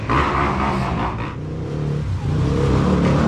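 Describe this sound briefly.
Several dirt bike engines revving up and down as riders pass one after another through a tight corner, with the engines rising and falling in pitch.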